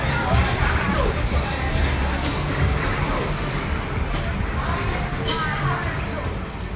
Sanchong, New Taipei city - Rooftop plaza